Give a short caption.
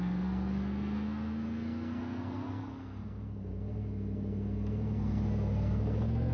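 Exhaust of a 2006 Chevrolet Tahoe's 5.3-litre V8 with the muffler deleted and the stock catalytic converters kept, accelerating away.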